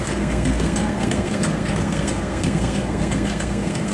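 Wire whisk stirring a thin egg-and-milk mixture in a glass bowl, its wires tapping the glass in faint, regular ticks.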